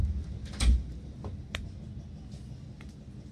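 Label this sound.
household clatter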